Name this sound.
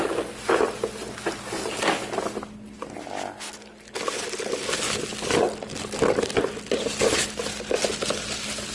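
handling noise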